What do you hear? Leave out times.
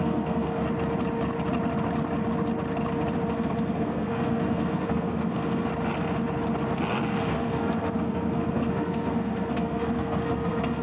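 Formula Offroad race car's engine running steadily, heard from on board the car.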